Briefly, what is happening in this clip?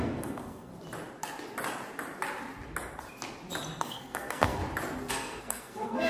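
Table tennis rally.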